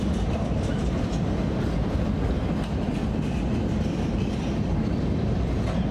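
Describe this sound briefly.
Union Pacific freight train of empty centerbeam flatcars rolling past close by: a steady rumble of steel wheels on rail with faint repeated clicks from the wheels.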